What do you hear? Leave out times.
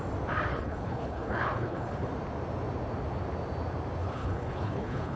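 A crow cawing.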